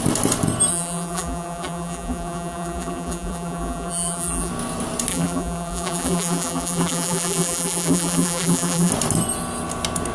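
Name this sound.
sewing machine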